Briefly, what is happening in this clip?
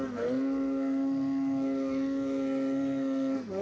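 Snowmobile engine held at high revs while the sled is ridden through deep snow.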